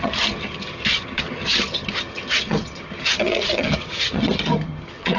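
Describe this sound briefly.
Hands working flour tortilla dough on a floured board, with rubbing and scraping as a plastic jar is rolled across it. Irregular knocks and clatter as the jar and a glass are picked up and set down.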